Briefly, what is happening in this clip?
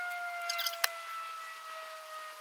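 Electric chainsaw cutting through branches in short trigger bursts.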